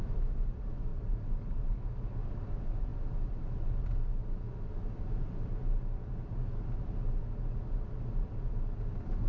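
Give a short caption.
Steady road and tyre rumble of an electric Tesla car on the move, with no engine note.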